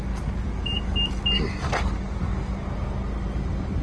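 Power liftgate of a 2022 Infiniti QX50 opening: three short high beeps about a second in, a click, then the liftgate motor running as the tailgate rises, over a steady low hum.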